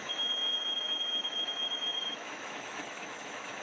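Twist drill in the tailstock of a 1911 Hendey cone-head lathe cutting through a spinning bushing blank: a steady hiss of cutting and machine running, with a thin high squeal held for about two seconds near the start.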